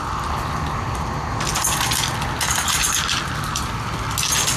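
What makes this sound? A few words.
duck feeding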